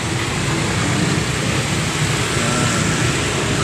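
Street traffic on a rain-wet road: motorcycle tricycles and a car passing close, over a steady hiss.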